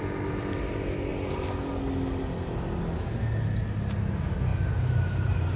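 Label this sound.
kitten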